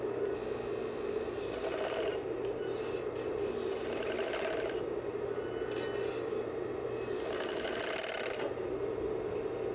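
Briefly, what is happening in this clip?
Industrial five-thread overlock machine sewing a ribbed hem onto a sweatshirt in short bursts of stitching.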